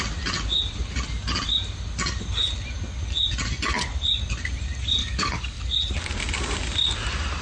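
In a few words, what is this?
animal call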